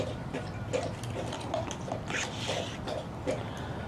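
Irregular light clicks and taps, about two or three a second with one sharper click a little before the middle, and a short breathy hiss a little past halfway.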